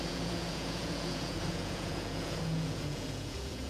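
Engine of an Atlas Copco portable air compressor running steadily, then dropping in speed in steps as air demand stops and the compressor unloads toward idle. A high hiss fades out about halfway through.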